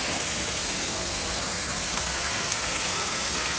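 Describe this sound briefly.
Water cascading over stone walls and splashing into pools below, a steady rushing hiss of falling water.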